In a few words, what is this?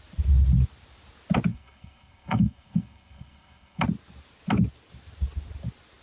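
tapping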